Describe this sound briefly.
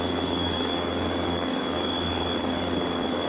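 Piper Seminole's twin four-cylinder engines and propellers at high power, a steady low drone heard muffled in the cabin, with a thin steady high-pitched whine over it.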